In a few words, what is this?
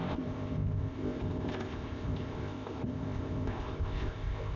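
sailboat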